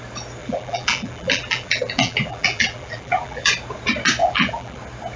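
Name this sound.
aquarium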